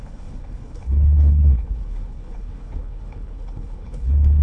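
Two short bursts of a low, steady electric pump motor hum on a plow truck, each under a second and switching on and off abruptly, about three seconds apart.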